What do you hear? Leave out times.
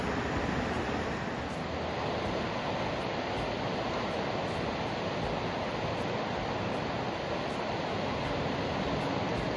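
Steady rushing of a flooded, muddy river pouring through rapids.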